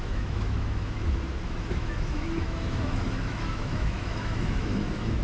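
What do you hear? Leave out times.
City road traffic: a steady low rumble of vehicle engines and tyres.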